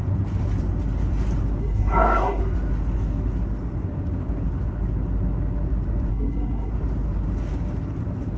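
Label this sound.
train horn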